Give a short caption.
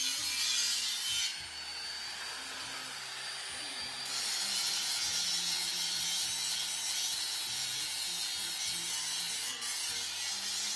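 Handheld electric angle grinder grinding down MIG welds on galvanized hollow steel tube: a steady, harsh grinding hiss over the motor's whine.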